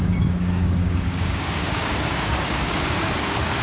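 Public fountain's water jets splashing into a stone basin: a steady rushing hiss that sets in about a second in, over a low hum at the start.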